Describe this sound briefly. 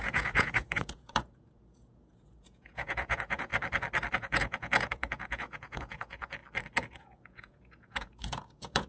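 Wax crayon scribbling across a ridged scallop seashell in quick back-and-forth strokes.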